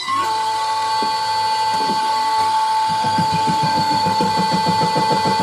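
A vintage Karger lathe starts up with a high gear whine that dips slightly in pitch as it comes up to speed. From about two seconds in, an 80 mm face mill running as a fly cutter takes an interrupted face cut in metal, a regular tapping about six times a second.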